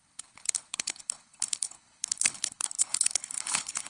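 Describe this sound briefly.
Campfire of dry branches and twigs crackling.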